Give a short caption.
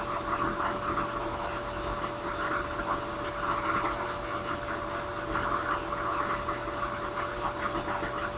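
Drill press spinning a drum sander while a briar pipe bowl is pressed against it: a steady motor hum under a rasp of sanding that swells and eases as the wood is worked against the drum.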